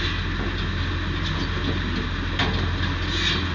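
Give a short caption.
Posch SmartCut 700 firewood saw running steadily.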